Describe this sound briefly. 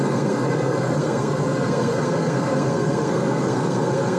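A steady, loud white-noise track: one continuous, even rush, heaviest in the low and lower-middle range.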